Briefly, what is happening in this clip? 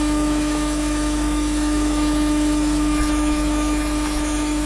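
Pickup-coil recording of a 1996 Tube Stock's GEC Alsthom GTO-VVVF traction inverter: a steady single-pitched hum with fainter overtones, typical of the inverter's asynchronous 300 Hz switching mode.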